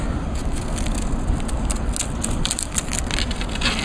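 Protective plastic film crackling as it is peeled off an iPod Touch's glass screen, with a few sharp crackles in the second half, over a steady low rumble.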